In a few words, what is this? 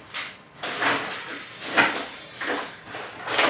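handling noise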